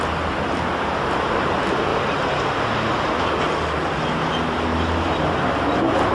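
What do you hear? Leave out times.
Articulated electric tram starting to pull away from a stop.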